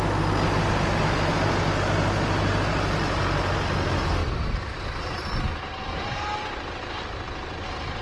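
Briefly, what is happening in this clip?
Diesel farm tractor engines running under load in deep snow. First the tractor driving an eight-foot Farm King snowblower runs steadily.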